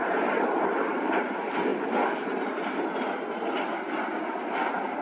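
CV-22 Osprey tiltrotor flying overhead with its nacelles tilted up. Its two Rolls-Royce AE 1107C turboshaft engines and proprotors make a loud, steady noise.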